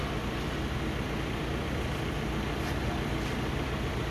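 Forklift engine idling with a steady low hum, and a couple of faint light clicks about three seconds in.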